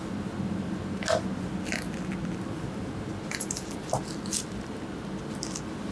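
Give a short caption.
Close-up handling of thick whipped cream: a silicone spatula scraping and scooping it into a piping bag, with scattered sharp taps and clicks.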